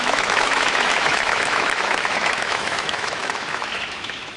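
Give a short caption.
Audience applauding in a large hall.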